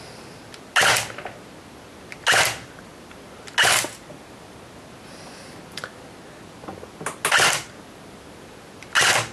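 Customized Kalash AK-105 RK08S airsoft electric gun (AEG) with a high-torque motor, fired on semi-auto into a chronograph: six sharp single shots about a second and a half apart, with a longer pause after the third.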